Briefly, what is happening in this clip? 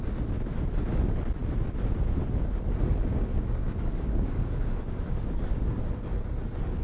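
Steady wind rushing over the microphone with road and engine noise from a vehicle on the move.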